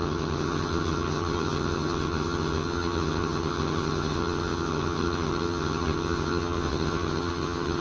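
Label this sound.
electric motor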